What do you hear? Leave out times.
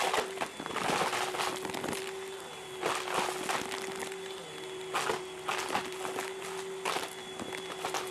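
Upright vacuum cleaner running with a steady hum as it sucks up coins, beads and sequins from carpet, the small hard debris rattling and crackling into the machine.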